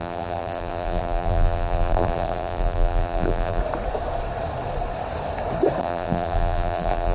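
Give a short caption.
Water trickling and gurgling in a shallow pond, a steady gentle flow with a low rumble underneath.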